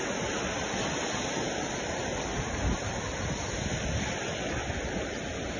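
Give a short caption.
Ocean surf in the shallows.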